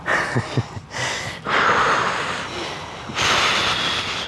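A person breathing heavily, with three long noisy breaths. Two short, sharp sounds come close together about half a second in.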